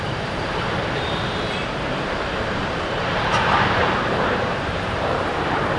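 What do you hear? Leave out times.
Japan Airlines Boeing 787-8 landing.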